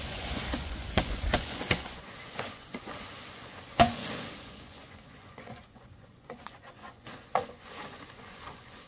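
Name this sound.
machete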